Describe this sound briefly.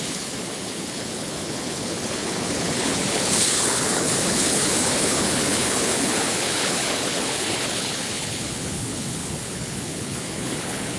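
Ocean surf: waves breaking on a beach and washing up the shore. A steady rushing that swells and eases, with several sharper hissing surges as new waves break.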